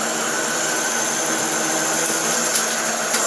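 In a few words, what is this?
lathe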